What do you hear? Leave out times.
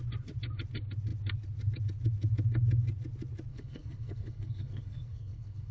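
Barn owl scratching at her feathers.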